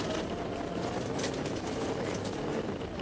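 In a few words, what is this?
rally car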